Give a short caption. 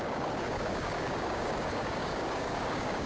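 Coal pouring out through the open bottom doors of a 100-ton hopper car into the unloading pit.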